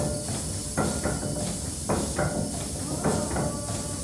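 12"x10" steam hoist engine running slowly while warming up: a regular knock and chuff about once a second, each with a lighter beat between, over a steady hiss of steam.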